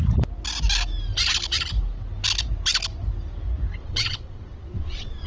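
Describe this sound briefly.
Small birds giving short, sharp chirping calls at irregular intervals, some in quick pairs.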